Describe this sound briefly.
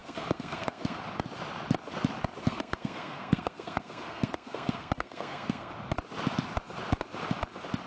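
T Sky Fireworks 'Guns for Hire' 80-shot firework cake firing.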